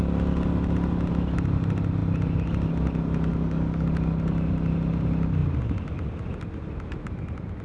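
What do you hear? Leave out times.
Suzuki Marauder cruiser motorcycle engine pulling through two upshifts.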